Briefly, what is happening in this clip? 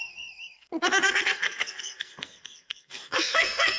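Children laughing hard in rapid, repeated bursts.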